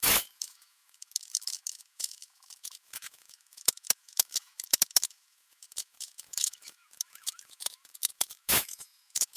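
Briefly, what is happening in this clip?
Irregular knocks, clicks and clatter of wooden shelf boards and small tools being handled and set down on a wooden workbench, with a handful of louder sharp knocks among them.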